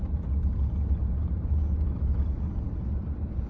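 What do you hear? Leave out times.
Steady low rumble of a vehicle driving along a paved road, heard from inside the cab: engine and tyre noise.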